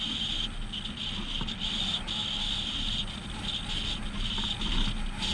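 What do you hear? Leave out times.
Steady driving noise of a vehicle being towed behind a pickup at road speed: tyre and wind rush with a low engine hum. A high hiss cuts in and out throughout, heard from a camera mounted outside on the towed vehicle's hood.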